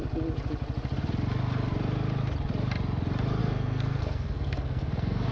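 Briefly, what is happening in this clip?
Bajaj Pulsar NS160's single-cylinder engine under way on rough ground. It runs at low revs with distinct separate beats.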